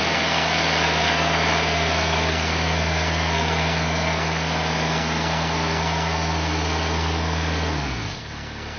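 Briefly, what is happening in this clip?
TimberKing 2020 bandsaw mill's engine running steadily at high speed.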